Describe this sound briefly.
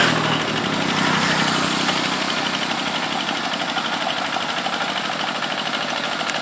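A small engine runs steadily in the background, most likely the single-cylinder engine of a two-wheel hand tractor harrowing a flooded rice paddy.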